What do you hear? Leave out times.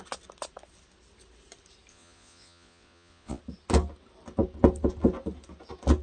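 Plastic scraper and pull tab being worked against a car's body panel: a few faint ticks.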